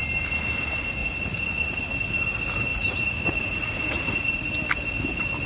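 Steady, high-pitched drone of forest insects, holding several unbroken tones, with a few sharp clicks.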